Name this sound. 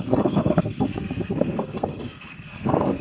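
wind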